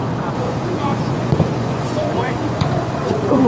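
Two sharp thuds of a soccer ball being kicked, the first and louder one just under one and a half seconds in, the second about a second later, with distant shouts of players in the background.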